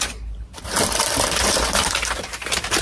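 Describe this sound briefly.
Foil pouches of instant mashed potatoes crinkling and rustling as they are pulled from a wire shelf basket and handled.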